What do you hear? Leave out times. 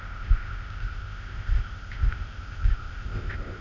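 ATV engine running low and steady.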